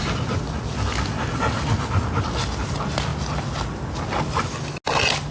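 A Rottweiler panting, with a brief louder noise about five seconds in.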